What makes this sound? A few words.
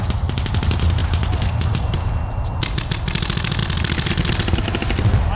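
paintball marker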